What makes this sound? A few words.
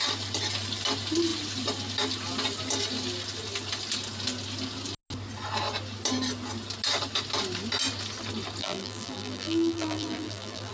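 frying onions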